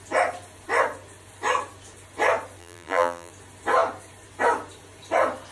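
Blue-and-gold macaw imitating a dog's bark: eight single barks, evenly spaced about three-quarters of a second apart.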